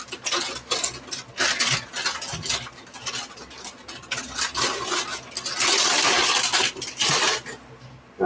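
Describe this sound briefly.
Kitchen handling sounds while breading chicken.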